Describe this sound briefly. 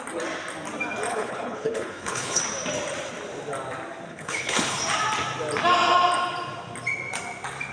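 Badminton rackets hitting a shuttlecock in a doubles rally, sharp hits at irregular intervals, with people talking over them.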